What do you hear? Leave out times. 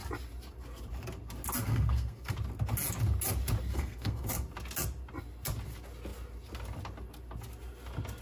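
Gloved hands fastening a plastic bilge pump down with zip ties among hoses and wires.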